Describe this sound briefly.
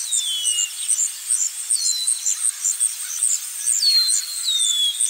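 Ambient forest soundscape.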